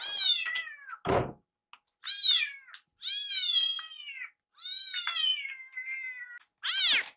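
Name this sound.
kitten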